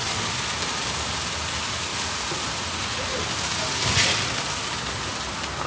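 Thin 80/20 beef patties topped with cheese sizzling steadily in their own rendered fat on a gas-fired flat-top griddle. A metal spatula scrapes under a patty at the start and again about four seconds in, as the burgers are lifted off.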